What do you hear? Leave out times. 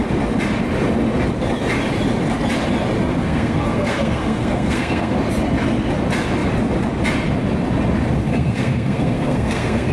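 Express train running through a station at speed.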